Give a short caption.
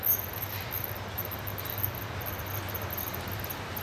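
Steam-hauled train approaching from a distance: a low rumble that grows steadily louder, with high-pitched insect chirping throughout.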